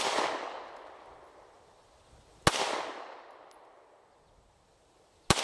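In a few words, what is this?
pistol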